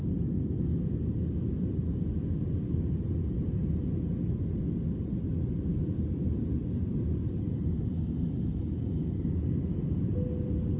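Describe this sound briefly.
Jet airliner cabin noise: the steady, even rumble of the engines and airflow heard from inside the passenger cabin.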